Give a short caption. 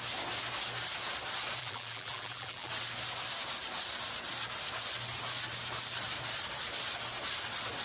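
Hand block-sanding of a primed truck body panel: a sanding block with sandpaper pushed in quick, steady back-and-forth strokes over the primer, a continuous scratchy rasping.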